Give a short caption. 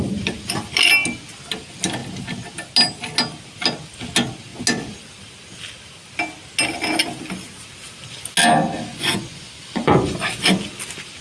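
Socket wrench being worked on a bolt in a steel steering linkage: irregular clicking and clinking of the tool against the metal, with a few short ringing metallic pings.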